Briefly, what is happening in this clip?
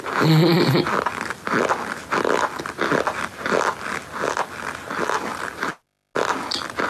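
A person chewing baked cornstarch in the mouth: a steady run of crisp, chalky crunches.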